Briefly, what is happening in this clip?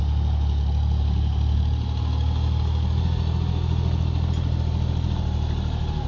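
Forklift engine running close by, its speed rising and falling several times as the forklift drives and manoeuvres under load.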